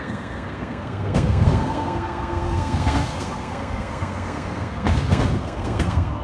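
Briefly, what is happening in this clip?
Spinning mouse roller coaster car running on its track.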